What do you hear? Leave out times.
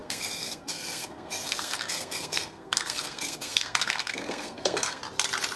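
Aerosol spray paint cans hissing in repeated bursts with short gaps between them, mixed with metallic clinks and clatter of the cans being handled.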